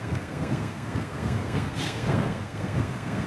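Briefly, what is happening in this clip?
Wind buffeting the camera microphone: a low, uneven rumble that gusts up and down.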